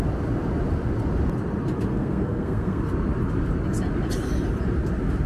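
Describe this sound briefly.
Airliner cabin noise in flight: a loud, steady low rumble of engines and rushing air that goes on without a break.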